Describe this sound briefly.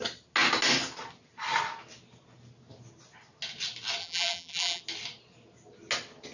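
Metal parts of an angle grinder and its metal stand being handled: scattered clinks and knocks of metal on metal and a spanner.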